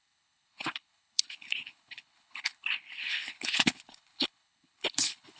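Handling noises as a book and its papers are closed and put away: paper and cover rustling, with several sharp clicks and knocks.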